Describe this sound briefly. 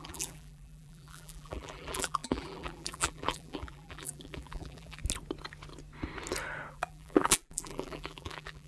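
Close-miked eating of stracciatella pudding mousse: wet mouth smacks and chewing, with many small sharp clicks and crunches from the chocolate flakes in the creamy mousse.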